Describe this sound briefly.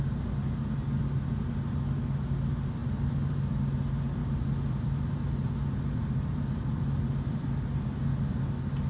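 A steady low hum runs throughout.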